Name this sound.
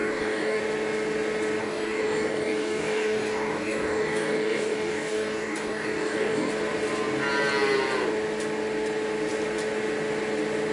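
calf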